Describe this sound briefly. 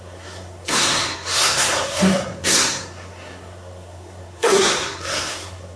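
Forceful breathing of a man straining through heavy overhead barbell presses.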